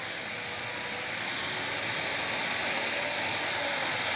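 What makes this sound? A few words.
model helicopter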